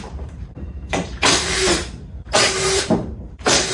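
A power tool running in short bursts, about one a second, as it backs out the 10 mm bolts holding the engine undertray.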